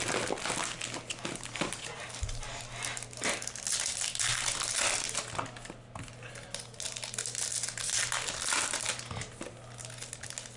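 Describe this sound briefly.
Foil wrappers of 2017 Panini Playoff football card packs crinkling in irregular bursts as the packs are handled.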